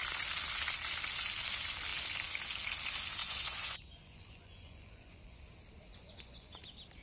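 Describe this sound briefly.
Beef frying hard in oil in a metal pan over a wood fire: a loud, dense sizzle with occasional clicks and scrapes of a metal skimmer and tongs.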